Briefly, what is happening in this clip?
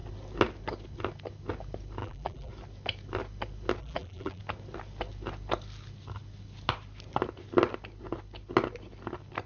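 Close-miked biting and chewing of a chunk of Bashkir edible clay, the 'ryzhik' variety: many sharp, dry crunches in quick, irregular succession, with short pauses between bites.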